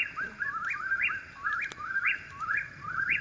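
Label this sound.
bird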